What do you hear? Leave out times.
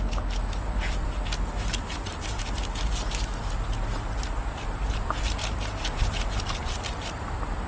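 Beagle puppy digging in wet mud with its front paws.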